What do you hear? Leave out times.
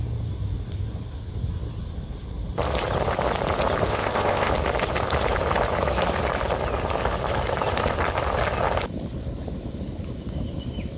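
A pot of water boiling hard over a wood fire, heard as an even bubbling hiss in two stretches.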